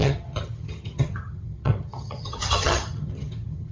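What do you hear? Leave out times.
Kitchen handling sounds from a blender jar and a whisk against a plastic mixing bowl as batter is poured in. There are a few scattered knocks.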